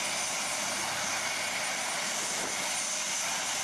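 Apache AH Mk.1 attack helicopter running on the ground with its rotor turning: a steady, loud rush of turbine and rotor noise from its twin Rolls-Royce Turbomeca RTM322 turboshafts, with a thin high whine over it.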